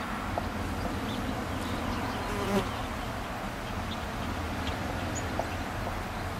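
Honey bees buzzing steadily as they forage among cherry blossoms, with a single brief knock about two and a half seconds in.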